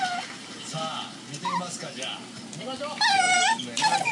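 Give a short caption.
Chihuahua–Maltese mix puppies whining: several short, falling whimpers.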